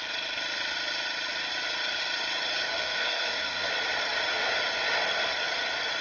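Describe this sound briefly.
Dirt bike engine running steadily while riding.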